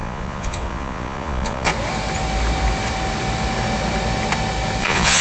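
HP LaserJet P1102 laser printer picking up and feeding a sheet from its front input tray. A steady motor whine sets in about one and a half seconds in, with a cluster of clicks and rattles from the paper path about four and a half seconds in. The new pickup roller is now picking up the paper properly.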